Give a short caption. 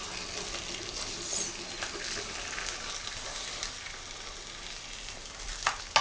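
Fried eggs sizzling in hot oil in a non-stick frying pan, a steady hiss.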